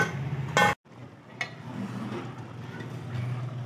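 A steel spoon knocks and scrapes against an aluminium cooking pan, two sharp strokes in the first second. The sound then cuts off abruptly and a quieter steady hiss with a low hum remains.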